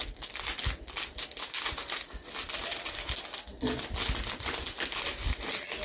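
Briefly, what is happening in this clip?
Clear cellophane wrapping sheet crinkling in quick, irregular crackles as it is handled and folded around a rose stem.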